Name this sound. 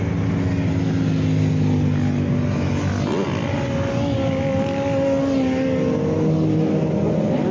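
motorcycle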